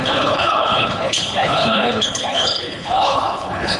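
Sounds of a basketball game in a gym: a basketball bouncing on the hardwood court, with players and spectators calling out.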